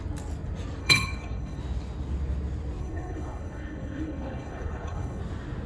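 Eating noodles with a fork: faint slurping and chewing, with one sharp, ringing clink of the metal fork against the tableware about a second in.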